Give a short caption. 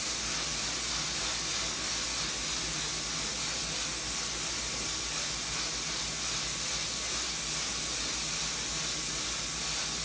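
Iwata HP-CS airbrush spraying paint against a freehand shield.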